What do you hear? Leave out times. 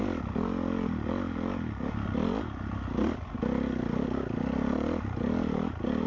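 Honda CRF450R's single-cylinder four-stroke engine being ridden hard off-road. The engine note rises and falls as the throttle is worked, with many short, sudden dips and some clatter.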